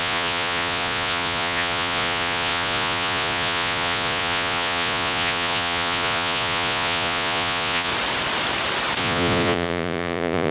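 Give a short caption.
Steady soft hiss with scattered faint clicks, like rain or surface crackle.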